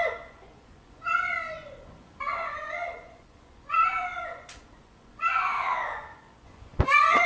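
A cat giving its mating call: about six drawn-out, yowling meows about a second and a half apart, each rising and then falling in pitch. A sharp click comes near the end.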